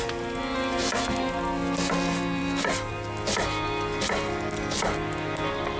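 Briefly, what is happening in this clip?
Chef's knife chopping a peeled onion on a wooden cutting board.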